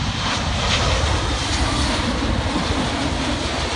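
Jet engines of a Boeing 787 airliner on short final passing low overhead, a loud steady rush, with gusty wind buffeting the microphone.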